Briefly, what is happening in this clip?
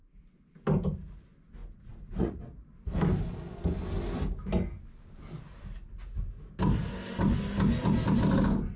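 Knocks and clatter of plywood boards being handled and fitted inside a small wooden shack.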